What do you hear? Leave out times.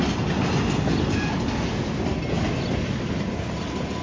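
Freight cars rolling past, their wheels clacking over the rail joints with a rattling rumble.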